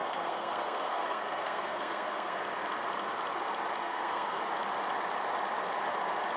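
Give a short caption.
Model train running on layout track, heard from a camera riding on the train: a steady rolling noise of small wheels on rail joined by motor hum.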